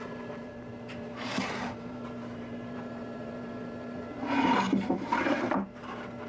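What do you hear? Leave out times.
A ShopBot Desktop CNC router's spindle running steadily as its straight bit cuts radiata pine.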